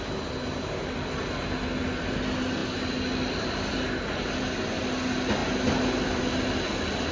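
Steady machinery drone of a running skid-mounted continuous carbonization furnace plant, with a low hum that comes and goes.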